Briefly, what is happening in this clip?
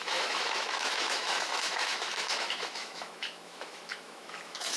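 A plastic potato chip bag crinkling as a hand rummages in it and lifts it, in irregular bursts of rustling, with crisp chips crunched while being eaten.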